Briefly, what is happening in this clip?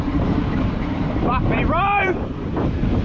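Breaking surf and whitewash rushing around a surf boat, with wind buffeting the microphone.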